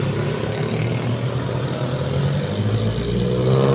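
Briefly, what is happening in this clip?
Street traffic: cars, a small truck and motor scooters passing with their engines running.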